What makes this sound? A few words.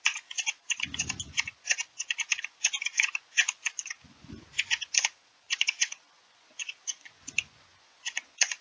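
keyboard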